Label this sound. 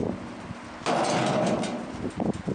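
axe strike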